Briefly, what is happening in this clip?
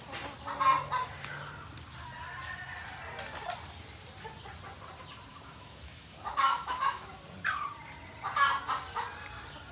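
A flock of layer chickens clucking and calling.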